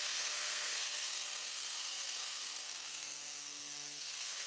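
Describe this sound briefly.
Angle grinder cutting into a steel hinge barrel clamped in a vise: the motor's whine is steady while the cutting noise rises and dips as the disc bites.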